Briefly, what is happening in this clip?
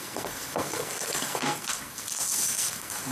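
Clear plastic sheet protectors in a ring binder rustling and crinkling as a page is turned over.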